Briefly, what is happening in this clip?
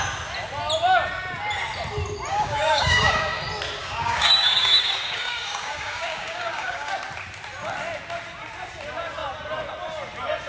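Volleyball rally on a hardwood gym court.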